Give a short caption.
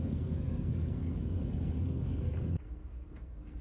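Engine and road noise of a moving vehicle heard from inside it: a steady, loud low rumble with an engine hum.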